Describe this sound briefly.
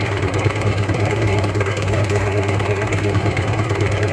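Cine film projector running: a steady motor whir with the fast, even clatter of the film transport mechanism.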